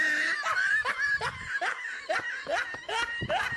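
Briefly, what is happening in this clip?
Several people laughing loudly, with quick repeated bursts of laughter one after another.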